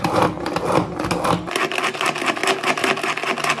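Hand-pulled food chopper with a glass bowl, its blades whirring and rattling through boiled chicken in quick repeated pulls.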